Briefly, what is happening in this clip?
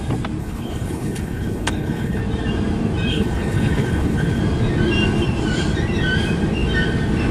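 Freight cars of a manifest train rolling past over the rails in a steady low rumble.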